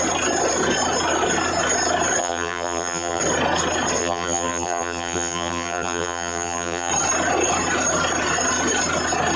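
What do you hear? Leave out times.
Truck-mounted borewell drilling rig running steadily while drilling, its air compressor and drill making a dense, even din with a thin steady high whine.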